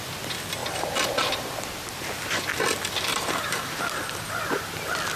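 Scattered short chirping calls, with a few light clicks among them.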